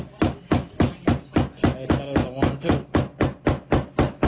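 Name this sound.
knocking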